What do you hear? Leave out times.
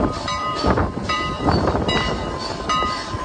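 Canadian National 89, a 2-6-0 steam locomotive, working toward a grade crossing: its exhaust chuffs in a steady beat.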